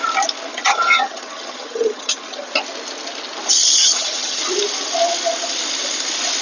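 Banana-stem fritters shallow-frying in oil, with a steel spatula tapping and scraping in the pan as they are flipped. A loud burst of sizzling comes about three and a half seconds in as a fritter is turned onto its raw side, then a steady sizzle, with a few more spatula knocks near the end.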